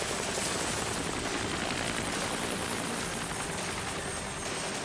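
Helicopters hovering low overhead, their rotors making a loud, steady chop.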